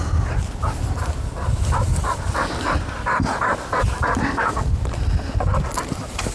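A pointer bird dog panting hard: a quick run of short breaths, about three a second, strongest in the middle stretch.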